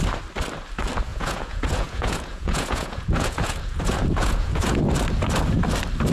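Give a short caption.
Hiker's footsteps on a dirt and rock forest trail, a quick, even walking rhythm.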